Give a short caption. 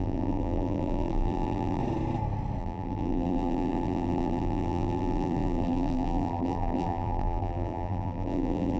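A motor vehicle engine running and revving, its pitch rising and falling again and again, with rattling clatter over it.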